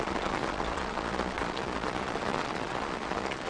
Chapel Fields, Helperthorpe, Malton, UK - inside poly tunnel ... outside thunderstorm ...
inside poly tunnel ... outside thunderstorm ... mics through pre amp in SASS ... background noise ...
27 July 2018, 21:20